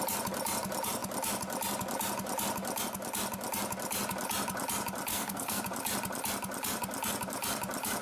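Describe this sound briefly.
1937 Tate experimental compound-compression two-stroke engine running at a steady speed, firing in an even, rapid beat.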